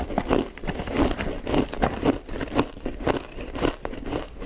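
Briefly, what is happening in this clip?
Close-miked biting and chewing of a thick slab of ice crusted with freezer frost: a dense, unbroken run of small crisp crunches.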